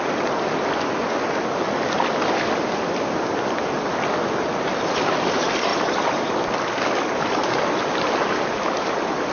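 Fast, churning river water rushing through the tailwater below a dam: a loud, steady rush of white water, with a few sharper splashes about four and a half to five and a half seconds in.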